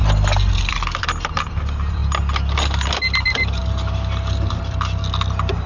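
Keys jangling and clicking at the ignition of a Honda Civic over a steady low engine hum, with a short beeping chime about two and a half seconds in as the S2000 gauge cluster powers up, followed by a thin steady tone for about two seconds.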